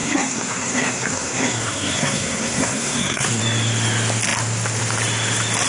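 Paint horse grazing close up: grass being torn off and chewed, a run of irregular crisp snaps and crunches, with a few louder ones around three, four and five and a half seconds in. A steady low hum runs underneath.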